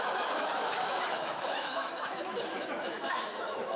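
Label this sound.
audience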